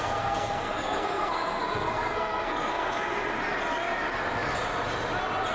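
Basketball game in a crowded gym: a steady din of many voices from the stands, with a ball being dribbled on the hardwood court.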